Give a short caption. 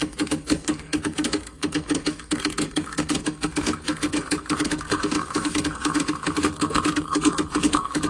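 Decent Espresso machine's pump pulsing rapidly and steadily while it pushes water through the puck during a slow espresso extraction, holding the pressure at about 7 bar. Over it runs a faint tone that slowly falls in pitch.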